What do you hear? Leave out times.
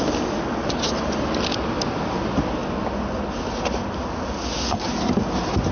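Rustling and scraping of fabric-covered boot trim being handled in a Skoda Octavia II's boot.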